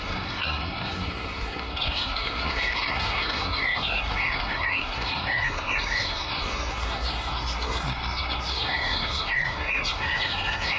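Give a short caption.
Woodland songbirds chirping and singing, many short calls and trills overlapping.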